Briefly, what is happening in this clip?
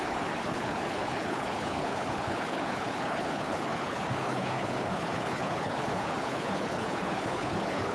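Creek rapids rushing over rocky shoals: a steady, even rush of whitewater.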